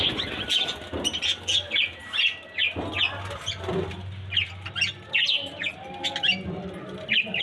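Budgerigars chirping and chattering: many short, high chirps, several a second, overlapping in an irregular stream.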